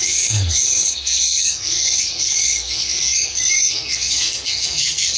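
Swiftlets (burung walet) twittering: a dense, high chatter with a short chirp repeating about twice a second.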